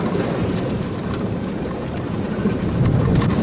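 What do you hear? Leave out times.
Patrol car rolling slowly across a rough, grassy field: a dense low rumble and rustle that grows louder as the car gathers speed.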